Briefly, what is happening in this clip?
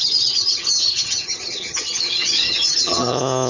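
Many caged canaries, finches and siskins chirping and singing at once, dense and overlapping throughout.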